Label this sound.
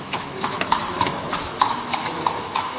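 horse hooves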